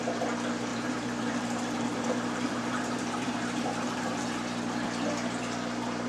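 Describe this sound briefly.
Water rushing steadily through a 220-gallon saltwater aquarium's sump system, with a steady low hum underneath.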